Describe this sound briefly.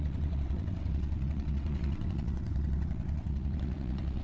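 ATV engine running steadily at low revs, with no revving.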